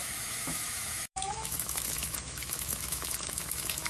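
Eggs frying in a pan: a steady sizzle with sharp crackles and pops that come thicker toward the end. Before it, for about the first second, a steady hiss that breaks off suddenly.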